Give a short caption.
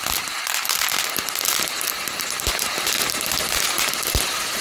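Dominator HELIX spinning colour fountain firework burning.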